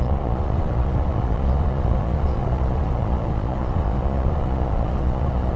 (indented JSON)
{
  "title": "berlin wall of sound-gueffroy memorial. j.dickens 020909",
  "latitude": "52.46",
  "longitude": "13.47",
  "altitude": "37",
  "timezone": "Europe/Berlin"
}